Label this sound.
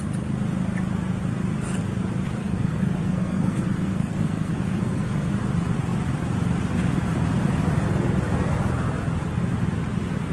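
vehicle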